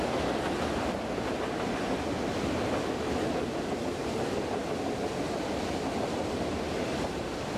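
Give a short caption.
Autorack freight cars rolling past on a curve: a steady, continuous rumble of steel wheels on rail.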